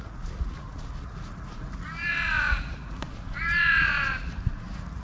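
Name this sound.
crow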